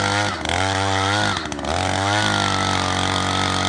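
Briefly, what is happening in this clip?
Oshima 2PS earth auger's 54 cc two-stroke engine driving a 300 mm spiral bit into sandy soil.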